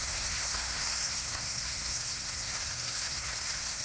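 Ground-beef patties sizzling in oil on a hot flat-top griddle, a steady hiss.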